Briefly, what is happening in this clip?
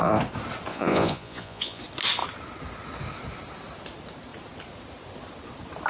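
A person coughing in two bouts of sharp bursts, choking on a mouthful of dry ground cinnamon they cannot swallow.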